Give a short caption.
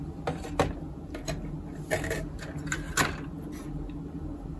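Styrene plastic model-kit parts being handled against each other and the cardboard box: scattered light clicks and rubbing.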